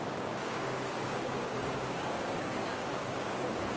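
Waterfall: water falling and rushing, a steady, even noise that does not change.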